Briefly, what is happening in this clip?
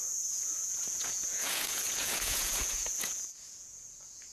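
Steady, high-pitched buzzing of an insect chorus, with faint rustling of dry leaves.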